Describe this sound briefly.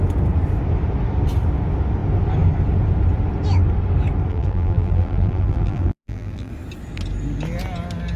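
Steady road and engine drone inside a car's cabin at highway speed, with voices talking indistinctly now and then.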